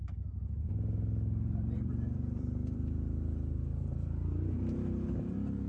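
Vehicle engine pulling under throttle, rising in level about half a second in and climbing slowly in pitch. The pitch wavers about four seconds in, then holds higher to the end.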